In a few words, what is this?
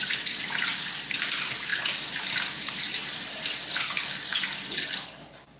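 water tap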